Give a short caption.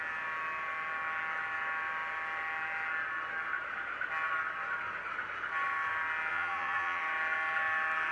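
Sound system of an MTH O-gauge model diesel locomotive blowing its multi-tone air horn in long held blasts.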